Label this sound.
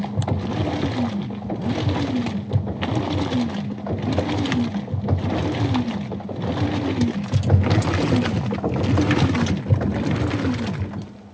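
washing machine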